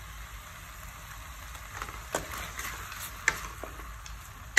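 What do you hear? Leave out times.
Beef and garlic sizzling in sauce in a metal wok, a steady frying hiss.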